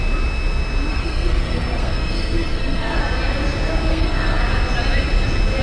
Brussels, Gare du Nord / Noordstation.